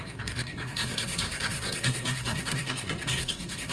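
The silver coating of a scratch-off lottery ticket being scraped off in rapid back-and-forth strokes, fainter in the first second.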